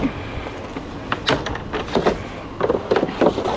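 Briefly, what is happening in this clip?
Hockey stick and puck on plastic dryland tiles: the puck sliding and rattling over the tiles in recurring stretches of scraping, with many sharp clacks of the stick blade on the puck and the tiles.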